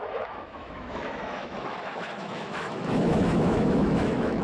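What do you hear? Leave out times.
Polish Air Force F-16C's Pratt & Whitney F100 jet engine running in afterburner through a 9 g turn.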